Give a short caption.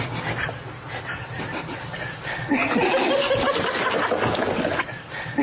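People snickering and trying to hold in laughter, in two loud bursts.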